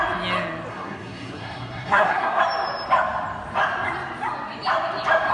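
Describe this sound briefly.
A dog yapping repeatedly as it runs an agility course.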